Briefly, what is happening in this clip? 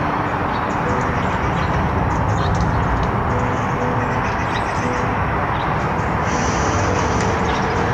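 Steady outdoor background noise with faint, short bird chirps here and there.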